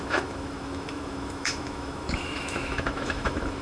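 Small plastic action-figure parts clicking together as the head piece is fitted onto the figure. There is one sharp snap a little before halfway, with softer clicks and handling ticks around it.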